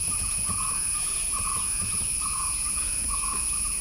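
Steady background of night insects: a constant high-pitched buzz, with a short lower call repeating about every three-quarters of a second. A single sharp click comes near the end.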